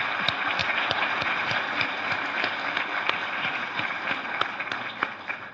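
Audience applauding: many hands clapping in an even patter that thins out and fades toward the end.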